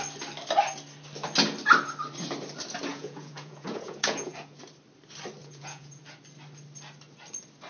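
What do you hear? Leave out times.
Small dog whining and yipping in short high cries that slide up and down in pitch, among many sharp clicks and knocks.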